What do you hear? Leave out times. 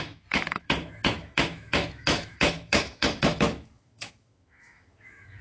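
Steel carving chisel pushed by hand through wood, paring out a relief.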